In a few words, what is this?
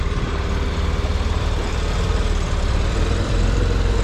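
outboard motor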